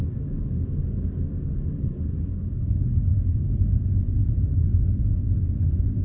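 Steady low rumble of a large ferry's machinery heard inside a passenger cabin, growing a little louder about two and a half seconds in.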